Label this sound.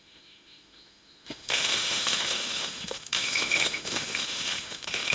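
charcoal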